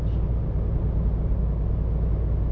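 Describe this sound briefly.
Scania P410 truck's diesel engine and road noise heard from inside the cab while driving, a steady low drone.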